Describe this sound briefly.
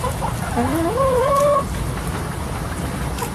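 Hen vocalising: a few short clucks.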